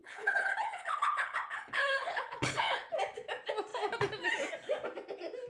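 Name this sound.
laughter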